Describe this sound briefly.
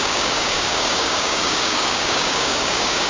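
Twin Rolls-Royce Avon turbojets of an English Electric Lightning F.6 running during a ground engine run: a very loud, continuous roar.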